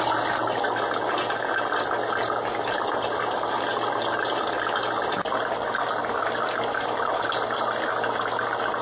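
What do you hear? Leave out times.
The water pump of a homemade Tempescope weather box running in rain mode, with a steady low hum under the patter and splashing of water raining down inside the acrylic tank.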